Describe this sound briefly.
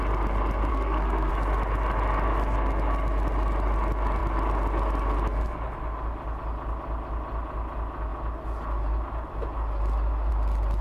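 Small boat's engine running steadily under way, with heavy wind rumble on the microphone.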